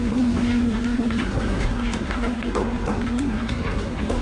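A pug eating raw ground meat from a bowl: irregular wet chewing and smacking with quick little clicks, over a steady low hum.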